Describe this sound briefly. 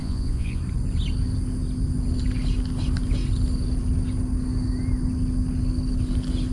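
Outdoor lakeside ambience: a steady low wind rumble on the microphone and a steady low hum.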